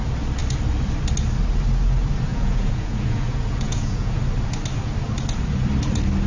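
Computer mouse clicking: about seven short, sharp clicks at irregular intervals, each a quick double snap of press and release, over a faint low steady hum.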